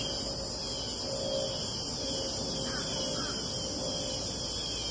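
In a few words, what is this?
crickets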